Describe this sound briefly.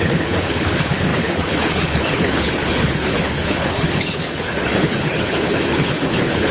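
Loaded coal hopper cars of a freight train rolling steadily past, wheels rumbling and clicking over the rail joints. A few sharp noises stand out from the steady rattle.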